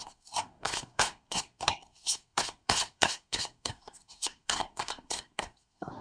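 A thick tarot deck on heavy card stock being overhand-shuffled by hand: a quick run of papery slaps and riffles, about three or four a second, stopping near the end.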